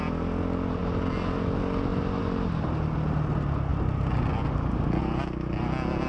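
Dirt bike engine running under throttle on a trail ride. Its pitch holds steady, drops about two and a half seconds in, and climbs again near the end as the throttle is opened.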